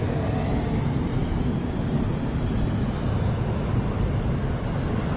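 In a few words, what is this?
drone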